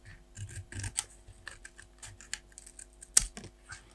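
Paper stickers and their backing being handled and peeled close up, giving a run of small crinkles and clicks, with one sharp click near the end.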